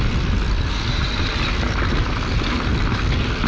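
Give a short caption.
Mountain bike riding down a rough dirt singletrack, heard from a handlebar-mounted action camera.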